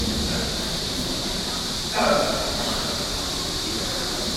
護國宮, Bade Dist., Taoyuan City - In the temple
In the temple, Cicadas, Birds
八德區, 桃園市, 臺灣, 5 July 2017